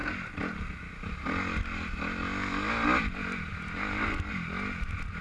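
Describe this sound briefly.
A motor engine running, its pitch rising and falling again and again over a steady low noise.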